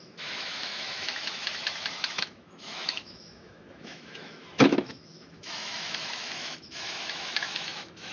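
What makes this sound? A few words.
aerosol spray can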